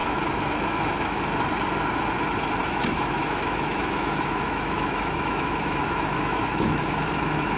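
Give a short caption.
Diesel engines of Scania fire trucks idling steadily at the kerb.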